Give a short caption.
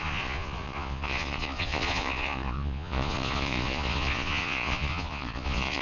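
Mountain bike descending a rough trail: tyres crunching over loose gravel and roots, with constant clattering and knocking from the bike.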